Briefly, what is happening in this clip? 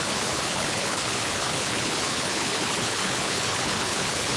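Small waterfall and rock cascade, water falling over boulders into a shallow pool: a steady, even rush of water.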